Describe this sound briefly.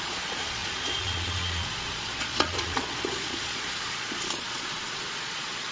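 Chicken pieces sizzling steadily as they fry in hot oil in a metal pot, cooking off their water. A metal slotted spoon clicks and scrapes against the pot a few times as the meat is stirred.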